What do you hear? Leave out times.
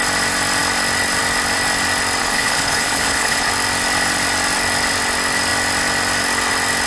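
A small engine running at a steady speed with an even drone.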